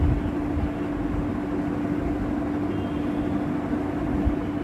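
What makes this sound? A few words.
machine hum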